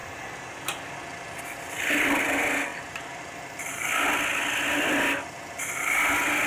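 Spindle gouge cutting into a spinning maple spindle on a wood lathe, shaping a bead: three hissing cuts of about a second and a half each, starting about one and a half, three and a half and five and a half seconds in.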